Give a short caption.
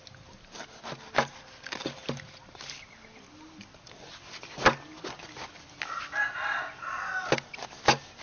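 A steel cleaver chopping through a ripe jackfruit onto a wooden table, making a series of sharp knocks.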